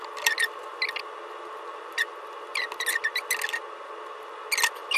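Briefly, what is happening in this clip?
Holographic plastic sticker sheets being handled and peeled: irregular crisp crinkles and clicks, some quick runs of several at once, over a faint steady hum.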